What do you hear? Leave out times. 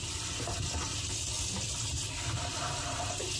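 Kitchen tap running water into a colander of strawberries.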